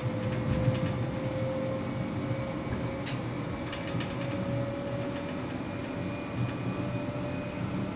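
Electric commuter train running, heard from the driver's cab: a steady rumble of wheels on rail with a whine that slowly rises in pitch, and a single short click about two and a half seconds in.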